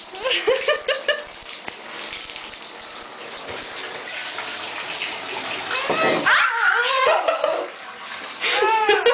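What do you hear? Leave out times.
Water running steadily from a bathtub tap into the tub, an even rush throughout.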